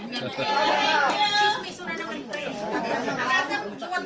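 Many people talking at once, their voices overlapping in chatter.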